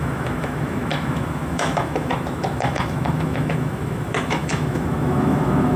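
A quick, irregular run of about a dozen short, sharp clicks and smacks from about a second in to about four and a half seconds in, the loudest near the start of the run and near its end, over faint room tone.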